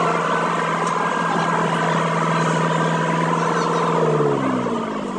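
Asphalt paver's diesel engine running steadily, its pitch falling over the last second and a half as it slows down.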